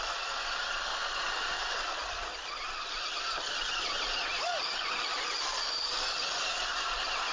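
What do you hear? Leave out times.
High-pitched whine of a 1/10-scale SCX10-clone RC crawler's electric motor and geared drivetrain under throttle, wavering up and down in pitch as the truck churns through muddy water, over the hiss of water sprayed by its tyres.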